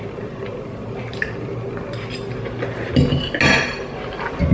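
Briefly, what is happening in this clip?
Metal fork clinking and scraping against a ceramic bowl of noodles while eating, with chewing.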